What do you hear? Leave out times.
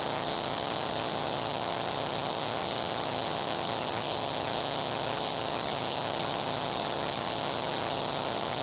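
High-voltage power transformer humming steadily, a buzzing electrical hum with many overtones and a constant hiss above it.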